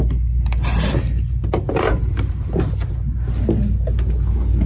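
Rotary cutter slicing through paper Thangles and fabric along an acrylic ruler on a cutting mat: a short hiss of the cut about a second in, a sharp clack about two seconds in, and small handling clicks.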